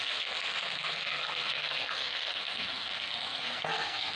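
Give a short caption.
Pieces of catfish frying in hot oil in an aluminium kadai.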